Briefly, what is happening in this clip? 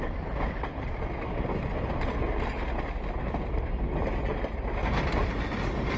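Passenger train car's wheels rolling on the rails, heard close up at track level: a steady, loud rumble.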